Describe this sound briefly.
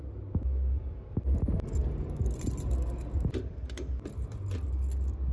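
A bunch of metal keys on a ring jangling in the hand, in a run of bright clicks and jingles.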